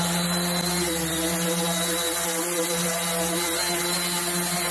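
Electric random orbital sander running steadily as it is worked over a wooden table top, a constant motor hum with the hiss of the pad rubbing off the old finish. It gets slightly quieter about half a second in.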